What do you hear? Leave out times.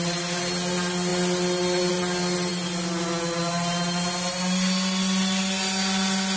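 Makita M9202B 5-inch random orbital sander running steadily on a rough, unsanded wood plank: a steady motor hum with the hiss of the sanding disc on the wood.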